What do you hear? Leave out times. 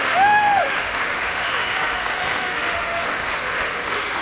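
Concert audience applauding and cheering.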